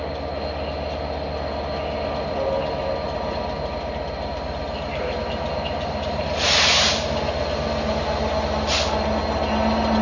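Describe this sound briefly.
Train running steadily.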